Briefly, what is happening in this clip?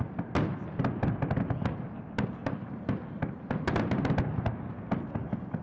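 Aerial fireworks display.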